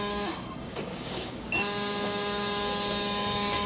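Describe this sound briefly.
Wall-mounted breathalyzer buzzing steadily during a pre-shift alcohol test.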